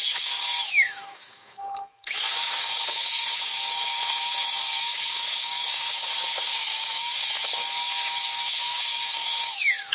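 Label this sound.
angle grinder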